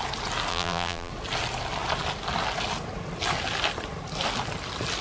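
Gloved hand mixing raw pork mince, prawn and garlic chive dumpling filling in a stainless steel bowl, stirring in one direction: wet, sticky swishing strokes about once a second.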